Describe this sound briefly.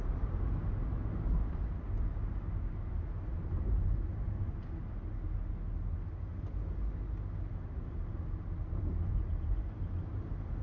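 A car driving along: a steady low rumble of engine and tyre road noise.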